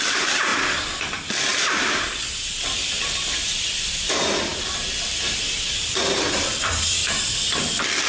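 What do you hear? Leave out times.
Hissing noise from work on a transmission on the bench, broken by short knocks and pauses.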